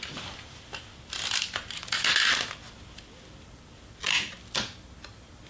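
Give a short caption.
Paper handling: an adhesive tape runner rolled across cardstock and cardstock pieces rustling and scraping on a cutting mat.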